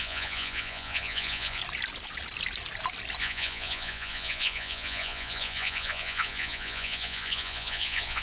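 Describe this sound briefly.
Small stream flowing: a steady trickling, splashing water sound full of tiny crackles.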